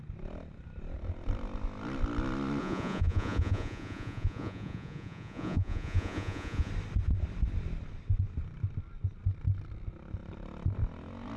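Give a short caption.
Kawasaki KX450F single-cylinder four-stroke motocross engine revving up and down as the bike is ridden hard, heard from an onboard camera, with frequent short low thumps through it.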